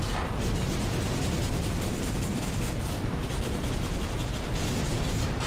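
Black marker tip scratching across kraft paper in quick, repeated hatching strokes as a dark plane is shaded in; faint and continuous.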